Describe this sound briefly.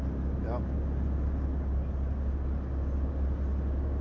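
Lorry engine and road noise heard inside the cab while driving along at a steady pace, a continuous low rumble.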